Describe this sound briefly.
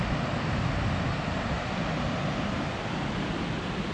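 Steady roar of rushing water at high snowmelt flow, heavy in the low end.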